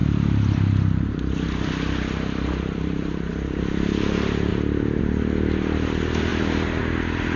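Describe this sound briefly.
Motor vehicle engines running in passing traffic, their pitch shifting up and down.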